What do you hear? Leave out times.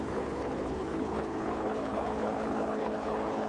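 Airboat's engine and air propeller running steadily under way, a loud continuous drone.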